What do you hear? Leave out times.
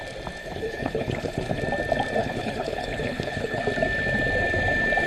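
Muffled underwater sound heard through a camera housing while scuba diving.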